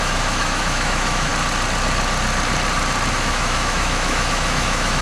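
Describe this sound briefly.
2010 Hyundai Accent's four-cylinder engine idling steadily.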